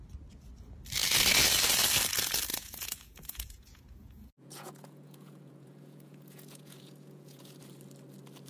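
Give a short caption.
Slime and squishy-toy handling noises.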